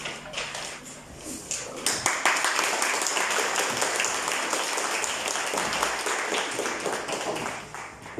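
Audience applauding, building over the first two seconds and dying away near the end.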